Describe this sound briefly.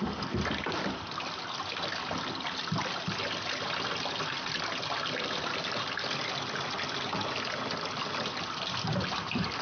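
Water running steadily, rinsing through the nasal cavity of a boiled deer skull to wash out loose tissue, with a few knocks along the way.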